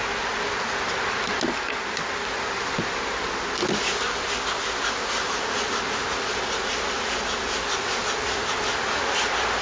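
Honey bees buzzing steadily around an open wooden beehive. A few sharp knocks come between about one and a half and four seconds in, the loudest near four seconds, as the hive cover is handled.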